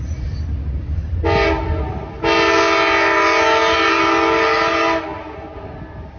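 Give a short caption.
Amtrak GE Genesis P42DC diesel locomotive sounding its chorded air horn for a grade crossing as it approaches. It gives a series of about eight blasts, mostly short.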